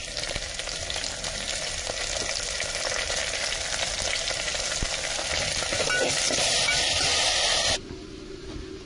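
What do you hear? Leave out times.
Food frying in hot oil in a pan: a steady sizzling hiss with a few sharp scrapes and knocks of a stirring spoon against the pan.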